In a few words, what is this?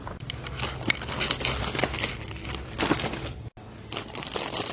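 plastic packaging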